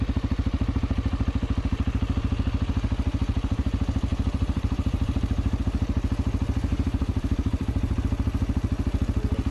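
Quad bike (ATV) engine running under way at a steady speed, heard from on board: a fast, even throb that does not rise or fall.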